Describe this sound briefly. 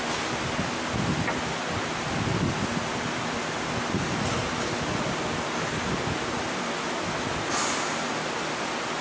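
Steady hiss of room noise in a large church.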